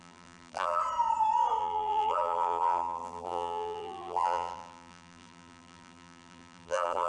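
Dogs barking and howling: a sudden loud outburst about half a second in turns into long, slowly falling cries that overlap for some four seconds, and a second shorter outburst comes near the end.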